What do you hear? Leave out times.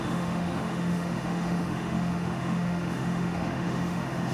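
Schaerer UD 532 CNC lathe running with a long steel shaft in it.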